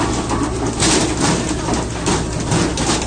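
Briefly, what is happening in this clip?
A fishing boat's engine droning steadily under splashing sea water, with irregular sharp slaps and knocks as tuna are swung aboard on poles and land on the deck.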